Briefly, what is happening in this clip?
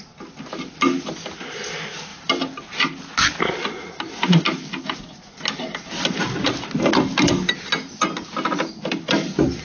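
Hand wrench clicking and clinking on a steel grease zerk as it is screwed back into the baler and turned into position: a run of irregular small metal clicks and ticks.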